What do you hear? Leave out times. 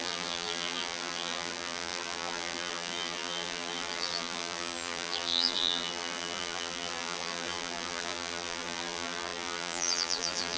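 A steady rush of running water.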